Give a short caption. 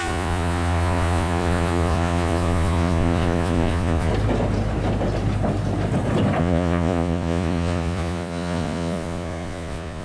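Heavy diesel engine of a Hino 500 FM320TI truck running as the truck and its low-bed trailer drive slowly past.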